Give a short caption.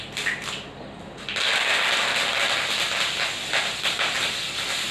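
Fresh curry leaves hitting hot oil with mustard seeds, cumin and dried red chillies in a steel kadai.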